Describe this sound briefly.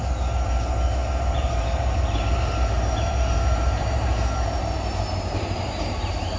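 Diesel locomotive approaching at low speed, its engine a steady low rumble with thin steady high tones above it.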